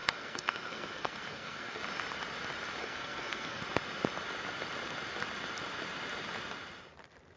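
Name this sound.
rain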